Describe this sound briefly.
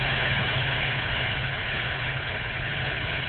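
Steady wind rush on a motorcycle-mounted microphone, with the low hum of a Honda VFR800's V4 engine underneath, easing off slightly as the bike rolls along.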